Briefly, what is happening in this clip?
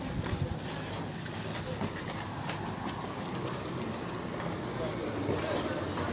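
A motorcycle engine running steadily beneath indistinct background voices, with a few scattered knocks.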